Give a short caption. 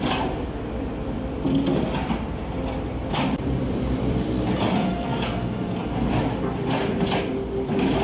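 S265 crawler excavator's diesel engine and hydraulics running steadily under load while digging.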